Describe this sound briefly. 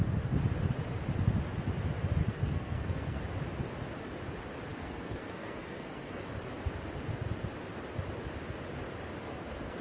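Mountain river rushing over rocks, a steady hiss of water.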